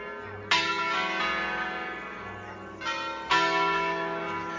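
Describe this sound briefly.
A five-bell church ring cast by De Poli in 1949, tuned to a slightly sharp E, rung by bell-ringers in a concerto.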